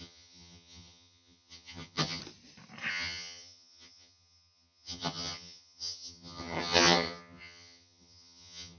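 Eriba Touring caravan's pop-up roof being pushed up by hand: sharp knocks from the roof frame and its lifting arms, with scraping and rustling of the roof and its fabric sidewall, loudest about three-quarters of the way through.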